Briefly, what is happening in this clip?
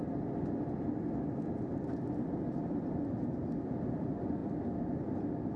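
Steady cabin noise inside a British Airways Airbus A320-232 on approach: the even rush of airflow and its IAE V2500 engines, heavy in the low and middle range with a faint steady hum running through it.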